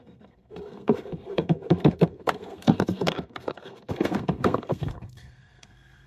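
Handling noise from a phone camera being moved and covered: close rubbing with a quick, irregular run of knocks and clicks on the microphone for about four seconds, dying away to faint background noise near the end.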